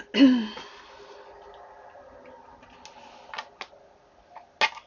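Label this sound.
ink pad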